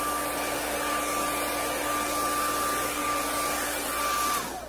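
Handheld hair dryer blow-drying hair, blowing steadily with a constant whine. It is switched off about four and a half seconds in, and the whine falls as the motor spins down.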